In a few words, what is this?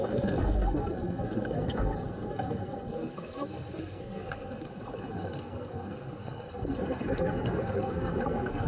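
underwater bubbles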